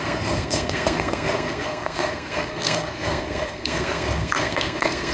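Kittens scrabbling and rubbing against cloth on a bed, a soft rustling and scratching, with three sharp taps in quick succession a little over four and a half seconds in.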